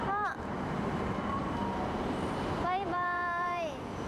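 Green-nosed Tohoku Shinkansen train pulling out of the platform, a steady running noise of the departing train. A short call comes near the start and a long held vocal call about three seconds in.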